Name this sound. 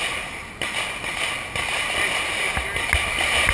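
wind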